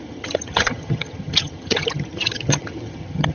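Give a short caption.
Small caught fish being handled on wet pebbles in shallow water.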